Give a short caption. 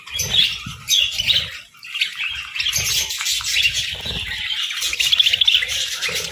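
A flock of budgerigars chattering and chirping continuously, a dense mix of many overlapping short calls, with short low knocks and thumps scattered throughout.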